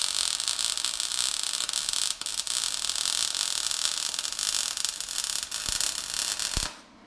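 Welding arc hissing and crackling as a steel mounting plate is welded. It breaks off briefly about two seconds in, then stops abruptly near the end.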